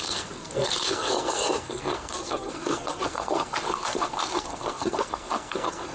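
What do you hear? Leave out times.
A person eating hot dry noodles with chopsticks.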